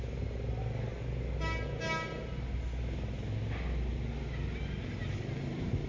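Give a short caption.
Steady low rumble of road traffic.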